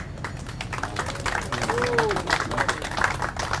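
A small group applauding, a steady patter of hand claps.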